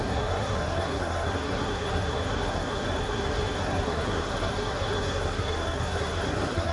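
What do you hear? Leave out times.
Cockpit noise inside a Boeing F/A-18E/F Super Hornet in flight: a steady, loud wash of jet engine and airflow noise with a strong low drone and a few faint, steady high whines. It holds even throughout, with no change in power.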